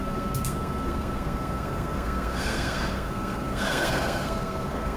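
A person's breathing close to a microphone, two soft breaths about two and a half and three and a half seconds in, with a single mouse click about half a second in and a faint steady high tone underneath.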